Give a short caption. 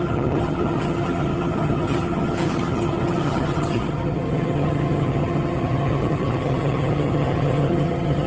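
Inside a KiHa 72 series diesel railcar under way.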